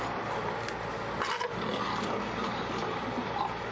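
Camera handling noise: the microphone rubs and knocks against clothing while the person walks across asphalt, over a steady, loud background din.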